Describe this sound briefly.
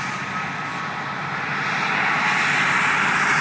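A fire engine's siren wailing as the engine moves away.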